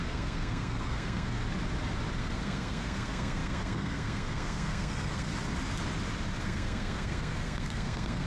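Heavy rain falling in a city street: a dense, steady hiss over a steady low rumble, with a few faint ticks in the second half.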